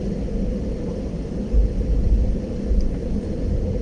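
Jet airliner cabin noise while taxiing, heard from inside the cabin: a steady low engine rumble with a constant hum.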